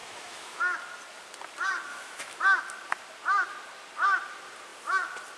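A crow cawing over and over: six short caws, about one a second, starting about half a second in, each with a slight ringing tail.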